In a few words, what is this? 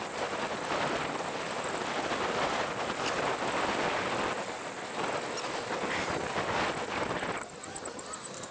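wind noise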